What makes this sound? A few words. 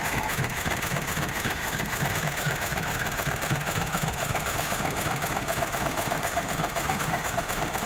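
sewing machine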